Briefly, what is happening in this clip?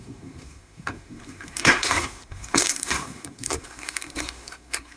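Slime being stretched and handled.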